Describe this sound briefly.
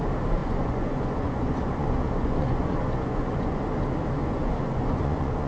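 Steady engine and road noise of a motorhome driving along a highway, heard from inside the cab.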